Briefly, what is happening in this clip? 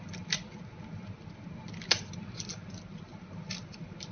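Dry onion skin being peeled off by hand, with short, irregular papery crackles and clicks, over a low steady hum.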